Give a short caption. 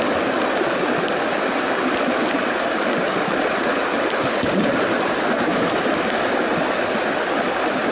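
Shallow stream running steadily over a gravel bed, with a few faint sharp clicks.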